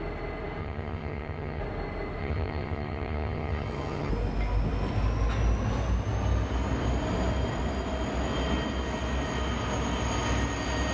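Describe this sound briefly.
EMD SD50-2 diesel locomotives, turbocharged 16-cylinder two-stroke engines, working in a rail yard.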